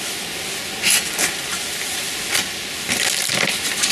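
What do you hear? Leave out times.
A wooden beehive being opened and worked.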